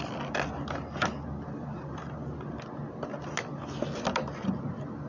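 Clear plastic packaging of a Hot Wheels toy set being handled and pried at to free the tray, with a few sharp plastic clicks among soft rustling.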